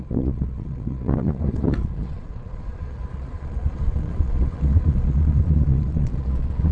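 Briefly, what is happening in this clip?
Wind buffeting the camera's microphone.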